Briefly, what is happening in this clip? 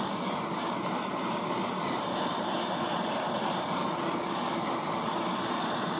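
Handheld gas blowtorch burning with a steady hissing roar, its flame warming the steel housing of a lathe live centre so that a new bearing can be fitted.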